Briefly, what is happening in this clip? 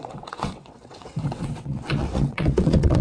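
A few scattered light taps and rustles.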